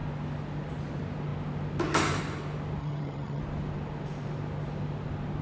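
A single sharp clink, with a short ringing tail about halfway through, as metal tweezers knock against a small glass Erlenmeyer flask. A steady low room hum runs underneath.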